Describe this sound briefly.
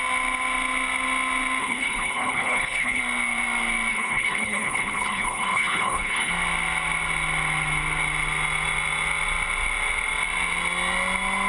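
Motorcycle engine being ridden hard at track speed, its pitch rising and falling slowly several times as the throttle is opened and eased off through the corners, with a steady high whine underneath.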